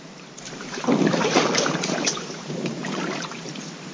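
Mangrove branches and leaves rustling and scraping as a kayak is pulled along them by hand through a narrow mangrove tunnel, starting about half a second in. A few light knocks follow near the end.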